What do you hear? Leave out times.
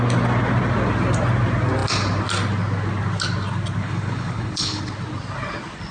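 Crunchy bites of crisp green June plums (ambarella) being eaten.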